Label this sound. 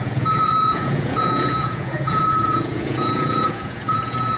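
traffic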